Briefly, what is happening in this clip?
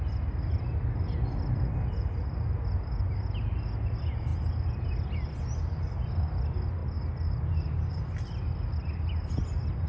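Outdoor ambience: a steady high-pitched pulsing insect trill over a low steady rumble, with a few faint bird chirps.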